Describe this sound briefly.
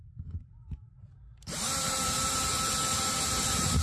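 Electric drill boring holes through the ceiling. It runs in two steady bursts.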